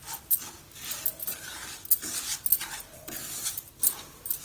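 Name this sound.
spatula stirring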